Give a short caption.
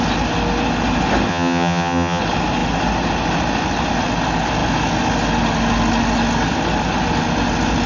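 Diesel engines of a CAT 312 excavator and a dump truck running steadily while the excavator loads soil.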